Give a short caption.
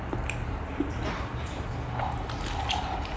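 Close-up eating sounds: wet chewing and lip smacks, with fingers squishing rice on the plate.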